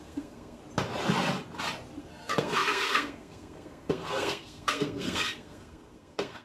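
Long metal ladle scraping and stirring against the inside of a large aluminium cooking pot full of sautéing tomatoes, onions and soya chunks, in repeated rough strokes about once a second.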